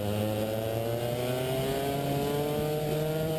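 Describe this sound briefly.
Racing kart engine heard from on board, its pitch falling and rising as the kart eases off and accelerates through the lap.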